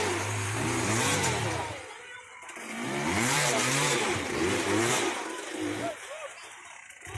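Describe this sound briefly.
Trail motorcycle engines running and revving while a dirt bike is pushed through mud, with voices over them.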